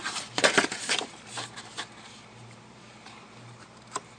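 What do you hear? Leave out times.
Paper and card being handled and slid over each other on a cutting mat.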